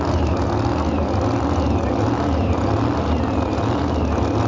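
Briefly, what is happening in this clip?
Modified two-wheel-drive pulling truck engines.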